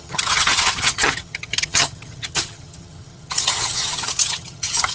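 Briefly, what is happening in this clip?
Trading cards, foil booster packs and cardboard booster boxes being handled on a table: rustling and crinkling with light knocks and clicks, in several bursts with pauses between.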